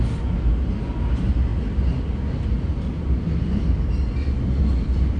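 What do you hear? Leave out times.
Interior of a moving Oslo Metro MX3000 train: the steady low rumble of wheels on rail and running gear heard from inside the car.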